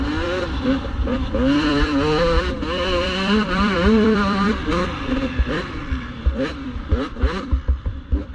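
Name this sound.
dirt bike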